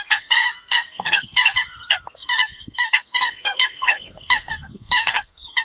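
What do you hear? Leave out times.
A flock of Eurasian coots calling.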